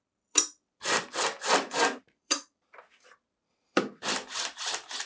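Milwaukee cordless impact driver with a 5/16 inch nut driver bit running in short trigger bursts with brief pauses, backing out the sheet-metal screws of a refrigerator's compressor access cover.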